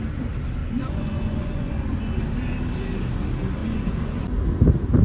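Steady low rumble of road and engine noise inside a moving car's cabin, with a few heavy low thumps near the end.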